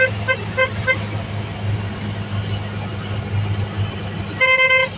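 Auto-rickshaw engine running steadily with a low hum while riding, heard from inside the cab. A horn gives a quick run of short beeps, about four a second, in the first second, then one louder held honk of about half a second near the end.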